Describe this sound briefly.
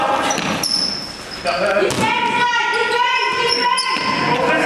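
A basketball being dribbled on a hardwood gym floor during play, with sneakers squeaking on the court and players' voices calling out between bounces.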